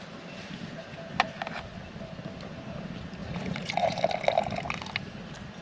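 A few light clinks of a metal pasta server, then water splashing and dripping for about a second and a half as freshly boiled pasta is lifted out and drained into an enamel colander.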